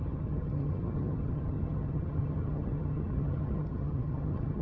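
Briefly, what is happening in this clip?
Steady low rumble of road and engine noise heard from inside a moving car's cabin.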